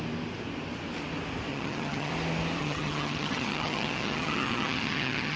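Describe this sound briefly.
City street traffic: cars passing.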